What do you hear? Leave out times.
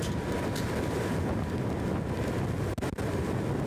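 Strong wind buffeting the microphone of a moving motorcycle, a loud steady rush heaviest in the low range, with the bike's engine and road noise underneath.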